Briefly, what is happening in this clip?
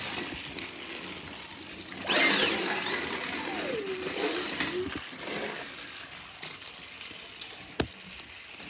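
Small electric motor of a battery-powered toy train whirring steadily along plastic track.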